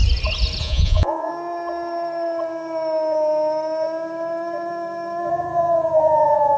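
A loud, low rumbling noise cuts off abruptly about a second in. A gray wolf then gives one long, steady howl that wavers slightly in pitch and is still going at the end.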